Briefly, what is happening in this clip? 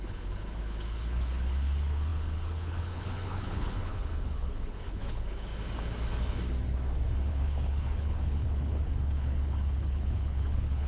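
Car driving, with a steady low engine and road rumble.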